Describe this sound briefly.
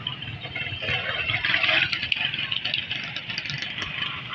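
Pakoras deep-frying in a large karahi of hot oil.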